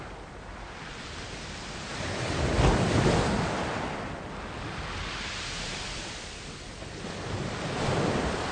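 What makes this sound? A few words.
sea waves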